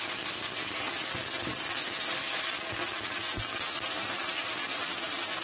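Raw chicken pieces sizzling faintly in hot oil in a frying pan, with a few soft clicks as a silicone spatula pushes them around.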